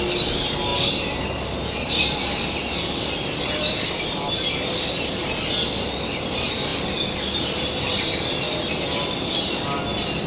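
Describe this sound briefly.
Tropical forest ambience: many birds chirping and calling at once over a steady background hiss.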